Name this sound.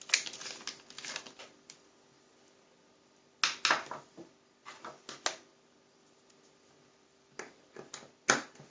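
plastic packaging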